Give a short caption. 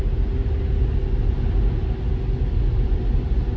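Steady low rumble of a Mercedes-Benz car driving on a rain-wet road, heard from inside the cabin: road and tyre noise with a faint steady hum.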